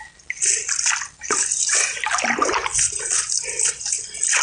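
Shallow water sloshing and splashing in irregular bursts, with small knocks, as caught fish are put into a keepnet in the water.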